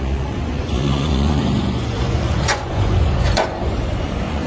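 Steady low rumble of idling vehicle engines, with two sharp knocks about a second apart near the middle.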